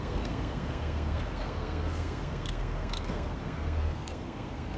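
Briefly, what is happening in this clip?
Steady low outdoor background rumble.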